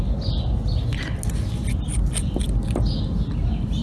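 Outdoor ambience: a steady low rumble with faint bird chirps, and a few light clicks.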